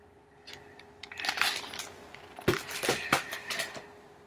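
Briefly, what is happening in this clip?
A paper book being handled close to the microphone: its pages and cover rustle and click in two bouts, the first louder, over a faint steady hum.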